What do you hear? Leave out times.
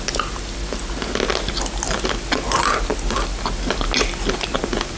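Close-miked biting and chewing of a chocolate-glazed ice cream bar on a stick, with many small crackling clicks as the chocolate shell breaks.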